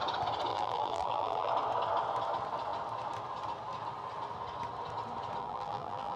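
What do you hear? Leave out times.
Heljan Class 25 model locomotive's DCC sound decoder playing a recorded Class 25 diesel engine through its speakers, mixed with the running noise of the model train on the track.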